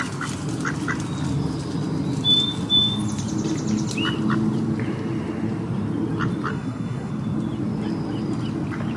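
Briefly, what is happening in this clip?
Mallard ducks quacking while the adults squabble and chase one another among the ducklings.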